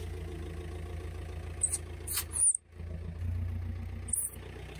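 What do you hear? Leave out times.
A car tyre rolling slowly over plastic objects, a toy bubble machine, a cordless phone handset and small plastic toys, crushing them with sharp cracks and snaps over the car's low engine rumble.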